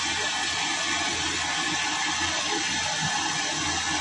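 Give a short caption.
Handheld canister gas torch burning with a steady hiss while brazing a copper refrigerant pipe joint.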